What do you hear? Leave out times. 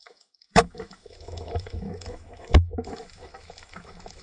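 Underwater sound from a speargun.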